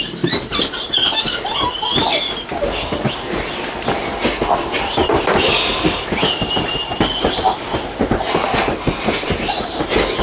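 Two people scuffling in a play fight: scattered bumps, thuds and rustling, with a couple of short high squeals and a louder bump near the end.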